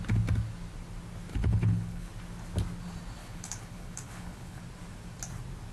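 Computer keyboard keystrokes typing a word: several irregular taps in the first two seconds, then a few sparser clicks. A steady low hum lies underneath.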